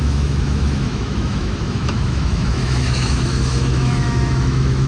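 Engine and road noise heard inside the cabin of a moving van: a steady low rumble and hum.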